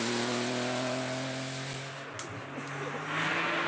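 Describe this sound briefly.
Peugeot 208 Rally4's turbocharged three-cylinder engine revving hard as the rally car accelerates, its pitch climbing and dropping with gear changes.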